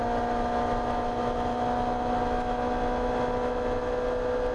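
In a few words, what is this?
car engine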